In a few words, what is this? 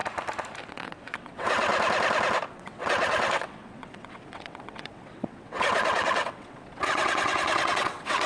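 airsoft gun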